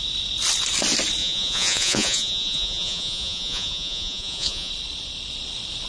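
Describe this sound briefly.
A steady high-pitched insect drone, broken by sharp knocks of bamboo poles being handled against each other and the ground.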